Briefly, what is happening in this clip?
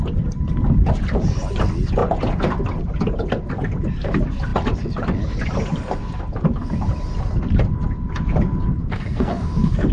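Small choppy waves slapping and knocking against the hull of a small boat, over a steady low rumble of wind and water.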